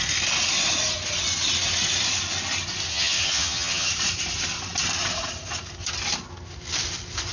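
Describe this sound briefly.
Chimney brush on a plumbing-snake cable scraping inside a masonry chimney flue as it is worked up and down and drawn back out, the steel cable rasping and clattering against the cleanout opening.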